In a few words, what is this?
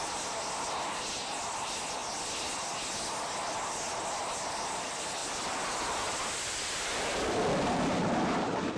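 jet engine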